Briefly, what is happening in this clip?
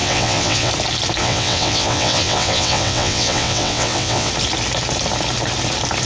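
Sliced plantains frying in hot oil in a pan: a steady sizzle of fine crackles.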